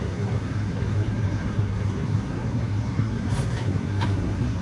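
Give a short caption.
Steady low mechanical room hum.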